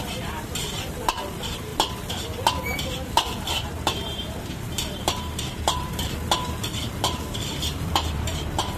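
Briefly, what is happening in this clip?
Eggs sizzling in hot oil in a large black iron wok as a steel ladle scrambles them.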